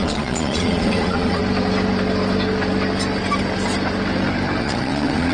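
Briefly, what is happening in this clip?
Diesel engine of heavy earthmoving machinery running steadily.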